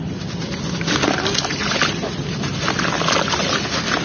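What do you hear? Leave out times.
Water sloshing and trickling in a plastic basin as hands squeeze and crumble a soaked lump of red dirt, with irregular wet crackles and splashes.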